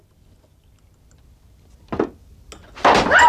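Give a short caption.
Teaspoons clinking faintly and irregularly against cups as drinks are stirred.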